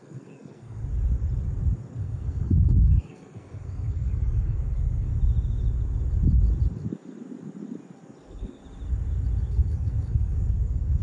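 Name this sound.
wind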